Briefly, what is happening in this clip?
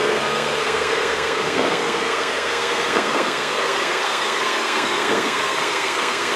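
A Class 143 Pacer diesel multiple unit running its underfloor diesel engines while it stands close by at the platform.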